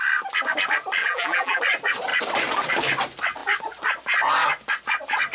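Ducks calling at close range in a quick run of short calls, with one louder, longer call near the end.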